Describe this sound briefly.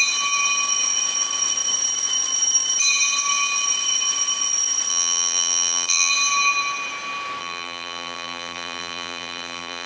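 Altar bells rung at the elevation of the host after the words of consecration.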